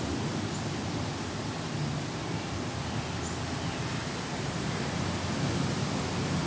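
Steady rain hiss during a thunderstorm, with a low, even rumble underneath.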